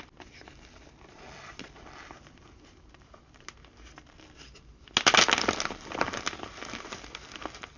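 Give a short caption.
Hands crushing and crumbling chunks of dyed cornstarch in loose powder: soft crunches and crackles throughout.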